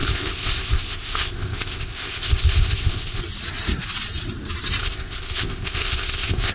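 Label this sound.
metal parts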